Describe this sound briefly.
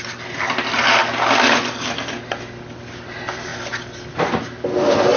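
Jigsaw puzzle pieces being tipped out and handled on a table: small pieces clattering and sliding.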